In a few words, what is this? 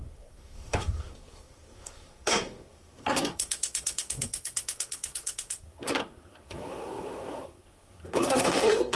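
gas stove igniter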